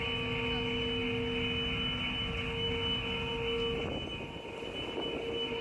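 Ferry machinery droning on an enclosed car deck: a loud, steady low rumble with several steady humming tones above it. About four seconds in, the hum dips and the rumble turns rougher.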